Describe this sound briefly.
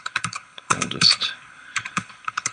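Typing on a computer keyboard.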